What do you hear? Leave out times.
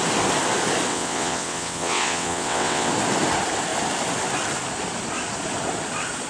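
Hippopotamus thrashing and rolling in a pool, churning the water in continuous heavy splashing, with a steady high-pitched hiss over it.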